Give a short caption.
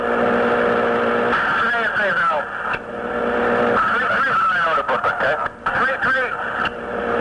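Fire department dispatch radio traffic: garbled, unintelligible voices through a narrow-band two-way radio, broken by several brief squelch drop-outs between transmissions. A low steady hum sits under some transmissions.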